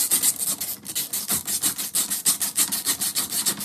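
Ratcheting driver tightening the screw of an AR-15 pistol grip, with a steady run of rapid, evenly spaced clicks.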